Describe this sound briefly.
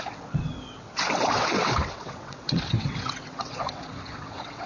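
A small hooked muskie thrashing at the surface beside an aluminium boat as it is played and netted: a series of about six separate splashes.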